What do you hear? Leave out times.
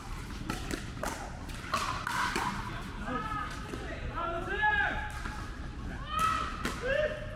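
Pickleball rally: sharp pops of paddles hitting the hard plastic ball and the ball bouncing on the court, coming at irregular intervals throughout, with voices murmuring in the background.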